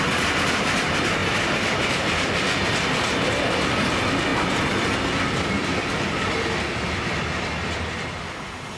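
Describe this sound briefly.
Flat wagons of a waste-container freight train rolling past, the wheels running steadily on the rails.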